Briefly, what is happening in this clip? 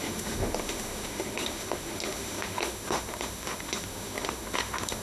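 A person chewing a mouthful of crab stick salad close to the microphone: many small, irregular wet clicks and smacks of the mouth.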